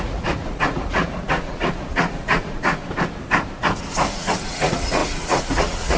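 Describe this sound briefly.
Steam locomotive working, its exhaust giving a rapid, even beat of chuffs.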